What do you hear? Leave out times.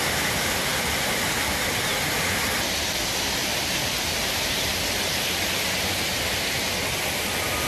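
Shallow mountain stream running over rocks and boulders.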